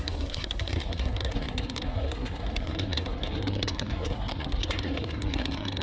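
Wind buffeting and tyre noise picked up by a camera riding on a road bicycle at racing speed: a steady low rumble with a dense crackle over it.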